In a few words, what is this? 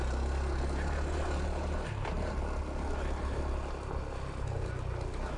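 motorcycle engine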